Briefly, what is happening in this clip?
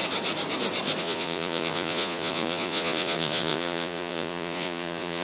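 Marker tip rubbing on paper in fast back-and-forth colouring strokes, faint, in two busier spells.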